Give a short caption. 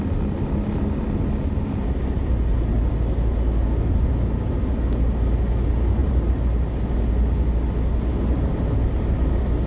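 Road and engine noise inside a moving car's cabin.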